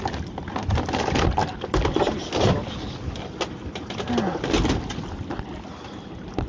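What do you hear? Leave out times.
A crab and lobster pot, a steel frame wrapped in rope with netting, being hauled up over the side of a small boat.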